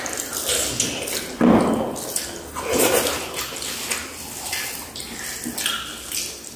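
Wet chewing and lip-smacking of people eating rice and curry by hand, with soft clicks of fingers and food against steel plates. A sharper knock comes about one and a half seconds in and another near the end.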